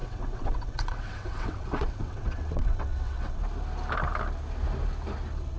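A vehicle's engine idling, heard from inside the cabin as a steady low rumble. A few short knocks come over it, the loudest about three seconds in.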